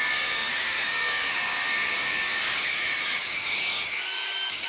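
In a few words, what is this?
angle grinder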